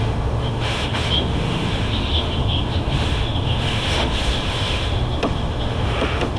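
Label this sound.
squeegee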